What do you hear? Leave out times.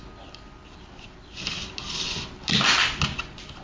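Clear plastic packaging of a tray of small cakes being handled: faint taps and rustles.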